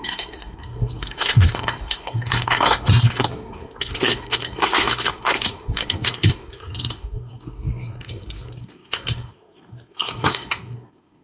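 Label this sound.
clicking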